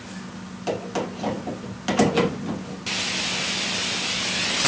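Pink noise from a highly directional Soundlazer speaker switches on suddenly about three seconds in as a steady hiss, mostly high-pitched. Near the end it swells briefly, which is the noise reflecting off a person walking in front of the speaker. A few faint clicks come before it.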